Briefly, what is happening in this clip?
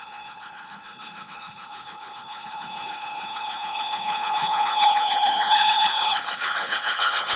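Sound decoder of a Trix E 991 model steam locomotive.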